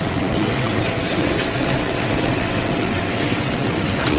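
Steady hand sanding or scraping of a steel tractor wheel disc, an even rubbing of abrasive on metal, as the surface is prepared for paint.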